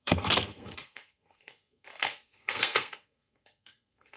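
Resealable plastic cookie bag crinkling as it is handled: a long crinkle in the first second, two shorter ones around two and three seconds in, then faint rustles.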